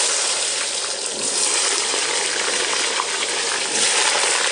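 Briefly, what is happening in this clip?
Potato pieces dropped one by one into hot oil in a cast-iron kazan.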